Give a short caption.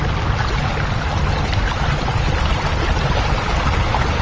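Steady rush of splashing water over a low rumble, from pool water features such as deck jets and spillways.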